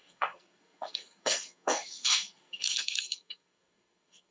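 A few short rustles, then a quick run of sharp clicks about three seconds in.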